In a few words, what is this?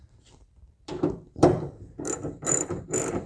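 ratchet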